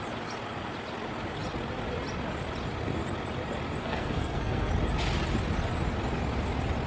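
Road traffic running past: a steady low rumble of engines and tyres, with a short hiss about four and a half seconds in.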